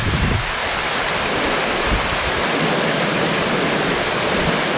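Small mountain stream rushing steadily over riffles and a low cascade. Wind buffets the microphone in the first half-second.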